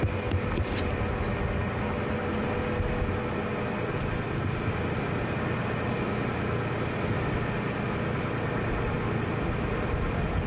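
Steady engine and road noise of a car driving slowly, with a few short clicks about half a second in.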